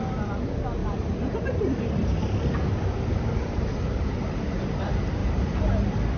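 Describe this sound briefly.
Busy city-street ambience: steady road traffic with cars passing, and passers-by talking in the background.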